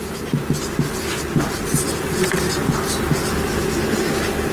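Marker pen writing on a whiteboard: a quiet string of short strokes and taps as words are written out, fading to a faint steady background near the end.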